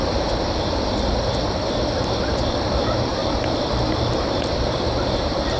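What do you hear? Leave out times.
Riverside outdoor ambience.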